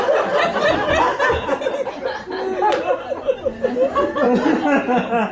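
Audience laughing, with voices mixed in.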